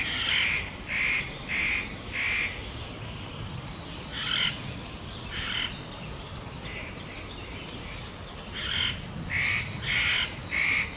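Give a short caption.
Spotted nutcracker calling.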